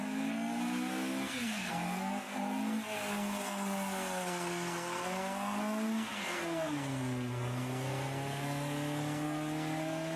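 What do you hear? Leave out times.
Toyota AE86's 4A-GE four-cylinder engine revving up and down over and over as the car is drifted in circles, with the rear tyres spinning and squealing.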